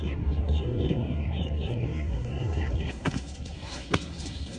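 Backyard chickens calling, a run of short chirping notes over a low rumble. About three seconds in this gives way to a quieter stretch with a few faint knocks, the last and loudest just before the end.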